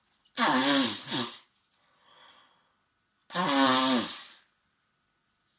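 Two loud sneezes from a person with a head cold, about three seconds apart; the first breaks off into a short second burst. A faint breath comes between them.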